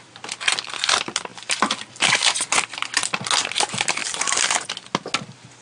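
A trading-card pack wrapper crinkling and tearing as it is ripped open, a dense run of irregular crackles and rips, busiest through the middle and dying away near the end.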